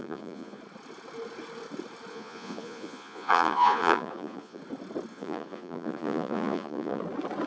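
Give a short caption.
Hydraulic excavator's engine running under load as its long boom and vibratory-hammer clamp lift and swing a steel sheet pile.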